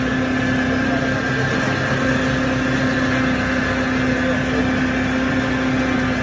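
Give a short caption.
Sawdust impact pulveriser running steadily, grinding wood into fine powder: a constant hum with a steady higher whine.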